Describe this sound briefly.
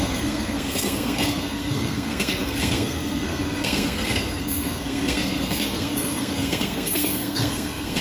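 Union Pacific freight cars rolling past close by: a steady rumble of steel wheels on rail with repeated clicks as they cross the rail joints.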